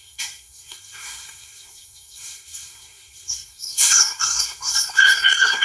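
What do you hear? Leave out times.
Cat crunching dry kibble with faint clicks.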